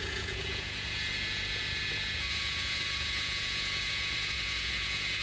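HP Sprocket Plus ZINK pocket photo printer running after print is pressed: a faint steady whir with a thin whine that steps down in pitch and gets a little louder about two and a half seconds in, as its motor starts drawing the paper through.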